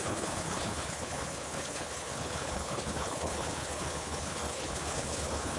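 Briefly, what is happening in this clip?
Tracked combine harvester running while unloading wheat: its engine and grain-unloading auger make a steady mechanical noise with a constant whine as the grain pours out of the spout.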